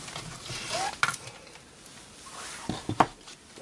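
Handling noises on a tabletop: a few clicks and knocks, the loudest about two and a half seconds in, as a small metal drill-press vise is set down.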